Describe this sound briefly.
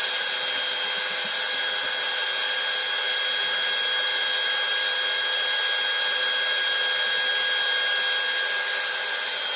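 Vacuum cleaner running steadily with a whine, its nozzle drawn down the dust-clogged fins of a portable air conditioner's coil.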